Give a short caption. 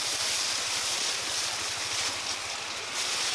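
Dry grass and leaves rustling and crackling as they are pushed aside and handled.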